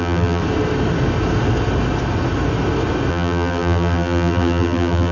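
Hartsfield-Jackson Plane Train, a rubber-tyred automated people mover, running at speed through its concrete tunnel, heard from inside the car: a steady low rumble and running noise.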